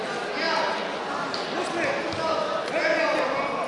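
Voices calling out and shouting, echoing in a large sports hall, with a few dull thumps of wrestlers' hands and feet on the mat.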